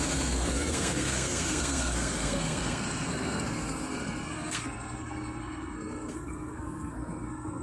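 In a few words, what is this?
car engine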